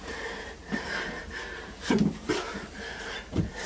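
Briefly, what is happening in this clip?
Heavy breathing and panting of two grapplers wrestling on the floor, with several dull thumps of bodies and limbs hitting the floor.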